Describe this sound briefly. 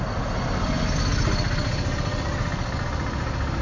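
Road traffic: motor vehicles running and idling close by, a steady low rumble.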